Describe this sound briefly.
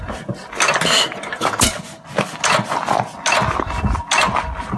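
A 7 hp Monitor upright hit-and-miss engine running.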